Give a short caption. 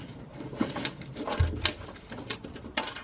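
Metal and plastic clicks, knocks and rattles as a fuel line's quick-connect fitting on the fuel tank's pump hat is worked loose with a fuel-line disconnect tool.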